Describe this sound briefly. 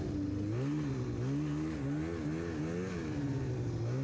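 Yamaha Phazer snowmobile engine under way.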